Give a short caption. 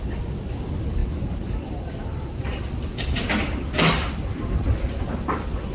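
A steady, high insect chorus.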